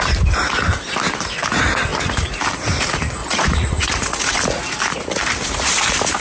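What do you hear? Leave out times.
Footsteps of someone walking along a dirt footpath: a run of soft, irregularly spaced steps.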